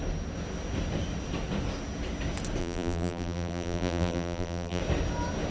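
R68-series New York City subway car running through a tunnel, heard from inside the front car: a steady low rumble of wheels on rail. A brief high hiss comes about two and a half seconds in.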